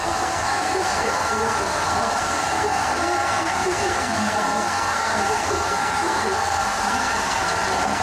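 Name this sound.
hair dryer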